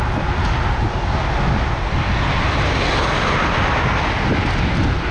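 Wind buffeting the microphone outdoors, a rumbling rush with a broader swell of noise in the middle.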